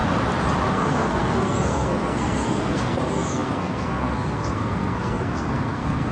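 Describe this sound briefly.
Steady street traffic noise from cars on a nearby road.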